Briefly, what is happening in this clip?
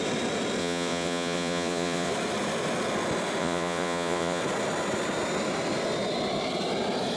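Home-made kerosene-fuelled model gas turbine, with a centrifugal compressor and axial-flow turbine, running loud with a rushing jet noise and a high whine.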